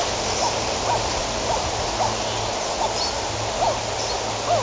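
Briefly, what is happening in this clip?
Outdoor ambience of steady hiss and a low hum.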